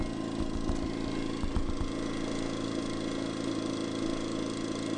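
CAT INV2000 inverter generator running steadily with no load, its eco throttle on so the engine is throttled down: an even, unchanging engine hum.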